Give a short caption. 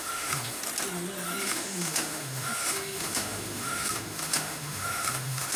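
DTF printer printing: the print-head carriage shuttles back and forth across the film.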